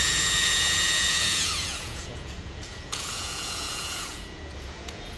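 Corded 100 V electric screwdriver running with a steady high whine, then winding down about two seconds in, followed by quieter handling noise. The seller says its carbon brushes spark and that it doesn't reach full speed.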